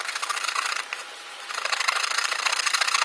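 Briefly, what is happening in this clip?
Small benchtop belt sander running steadily while a purpleheart wooden ring is sanded on the belt.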